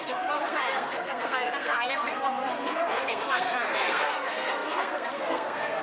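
Several people talking at once: a steady chatter of overlapping voices with no single speaker standing out.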